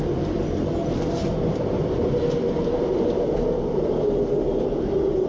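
Vancouver SkyTrain car, driven by linear induction motors, running on its guideway and slowing into a station: a steady rumble with a humming tone that drops a little in pitch after a few seconds.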